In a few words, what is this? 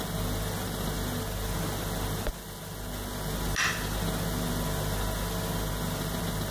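click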